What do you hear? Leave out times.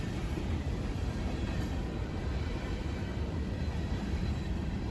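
Freight train of loaded covered hopper cars rolling past.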